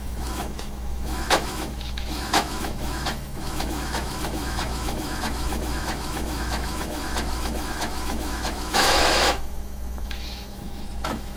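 Inkjet printer printing a photo: a steady run of clicks and whirring as the print head moves and the sheet feeds out, with a louder whir about nine seconds in.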